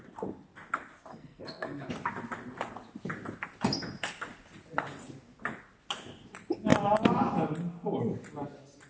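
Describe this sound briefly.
Celluloid-type plastic table tennis ball clicking sharply off bats and the table in rallies, a quick irregular run of ticks throughout, with more rallies clicking at neighbouring tables in the hall.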